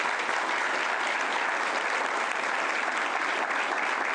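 Audience applause: many people clapping steadily, dense and even, without pause.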